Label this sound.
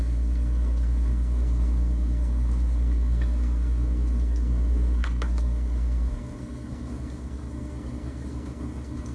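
hum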